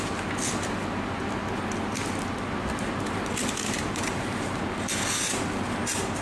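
Utility knife scratching and slicing at the clear plastic wrap and tape of a cardboard parcel: a run of short scraping cuts, with one longer cut near the end, over a low steady hum.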